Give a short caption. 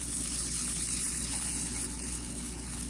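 Vegetable stock poured into a hot frying pan, sizzling and spitting as it meets the leftover oil around the browned seitan, over a steady low hum.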